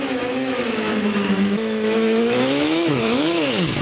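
Motorcycle doing a burnout: the engine held at high revs while the rear tyre spins and squeals, the revs swinging up and down twice about three seconds in, then falling away near the end.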